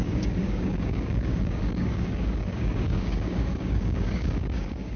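Vehicle travelling along a paved road, a steady low rumble of engine and road noise mixed with wind buffeting on the microphone.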